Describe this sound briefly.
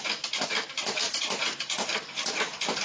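Leather speed bag being punched in a fast, steady rhythm, a rapid unbroken run of sharp thuds as the bag rebounds, starting suddenly.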